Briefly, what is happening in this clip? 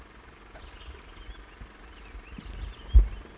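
Outdoor ambience aboard a small fishing boat on a lake, made of several joined clips.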